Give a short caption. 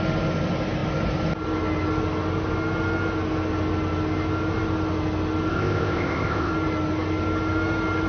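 Tractor diesel engine running steadily while pulling a plough through stubble. Its pitch dips slightly.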